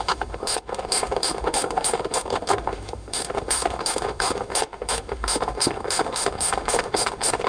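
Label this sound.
ratchet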